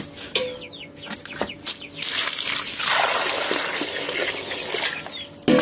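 Water poured into a small bird water bowl: a steady splashing hiss lasting about three seconds, starting about one and a half seconds in, after a few light knocks and clicks. A loud knock comes near the end, and birds chirp and cluck around it.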